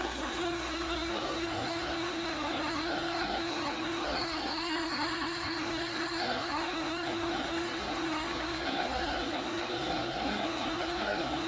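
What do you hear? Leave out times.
An electric machine motor running steadily without a break: a constant hum over an even rushing noise.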